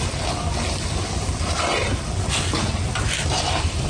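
Metal spoon stirring and scraping a thick besan laddu mixture in a large aluminium kadhai, a few faint scrapes against the pan over a low steady background noise.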